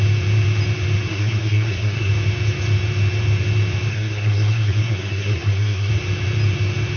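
Steady low hum with a faint high whine from a powered-up Elegoo Neptune 4 Pro 3D printer sitting idle, its fans running while the nozzle is held still for Z-offset adjustment.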